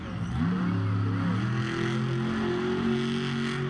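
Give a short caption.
Monster truck engine revving hard as the truck churns through dirt: a couple of quick revs.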